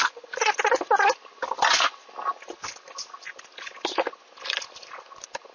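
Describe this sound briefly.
Cardboard shipping box being opened by hand: packing tape pulled and cardboard flaps and inserts rustling and scraping in irregular bursts.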